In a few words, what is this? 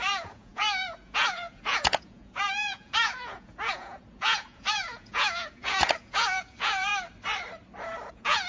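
cat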